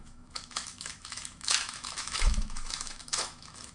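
Foil wrapper of a hockey card pack crinkling and being torn open by hand, in a series of crackly rustles, with a low bump about two seconds in.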